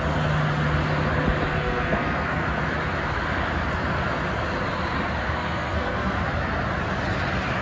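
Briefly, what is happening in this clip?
Steady traffic noise of a multi-lane expressway.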